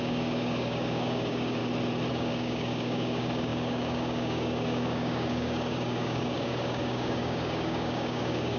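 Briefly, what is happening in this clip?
Single-engine propeller aircraft's engine and propeller droning steadily, heard inside the cabin during the climb after takeoff.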